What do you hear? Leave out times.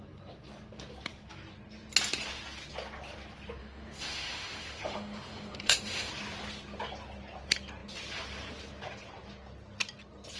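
Dry root stump being trimmed with steel bonsai cutters and handled.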